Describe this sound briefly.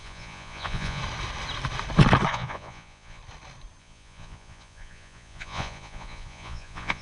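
Light spinning rod and reel being cast and retrieved.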